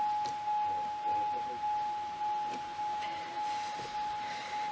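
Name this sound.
car chime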